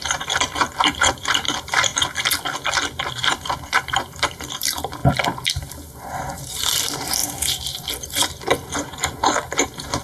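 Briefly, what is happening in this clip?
Close-miked chewing and wet mouth sounds of someone eating seafood.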